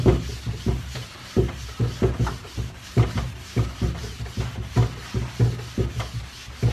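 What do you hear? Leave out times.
A hand-held buffing pad rubbed back and forth over a waxed pine tabletop, a quick run of scuffing strokes.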